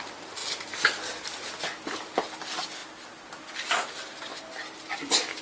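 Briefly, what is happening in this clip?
Small dogs playing together, making a few short, sharp dog sounds at irregular intervals.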